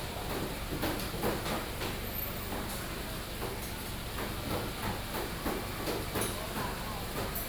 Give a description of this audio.
Walking through the traditional market, Binaural recordings, Sony PCM D50